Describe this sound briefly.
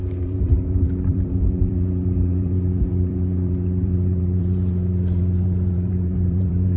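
A nearby engine running steadily at idle, a constant low hum.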